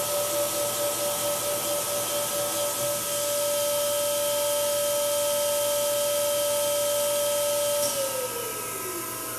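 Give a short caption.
Hauser S 35-400 CNC jig grinder's grinding spindle running with a steady high whine and hiss.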